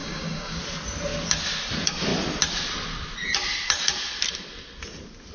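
Six sharp metallic taps and knocks from hand tools working on metal, irregularly spaced over a few seconds, over a faint steady hiss.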